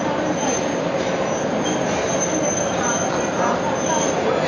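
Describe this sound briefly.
Automatic roti-making machine running: a steady mechanical clatter of rollers and conveyors with a sustained squealing tone.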